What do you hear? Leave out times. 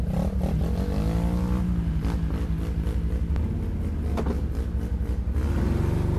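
ATV engine running while being ridden, its pitch rising and falling with the throttle.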